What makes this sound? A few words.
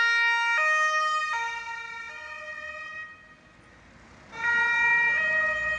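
police siren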